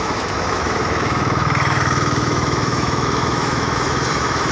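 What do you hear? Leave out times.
A passenger train's coaches roll past.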